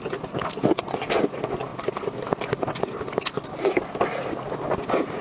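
Close-miked eating sounds: wet chewing and lip smacking, with squishing as a sauce-soaked piece of food is torn apart by hand. Many small irregular clicks follow one another quickly.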